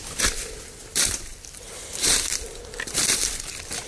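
Footsteps crunching through dry bamboo leaf litter, a crackling step about once a second.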